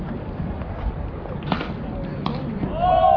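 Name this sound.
softball bat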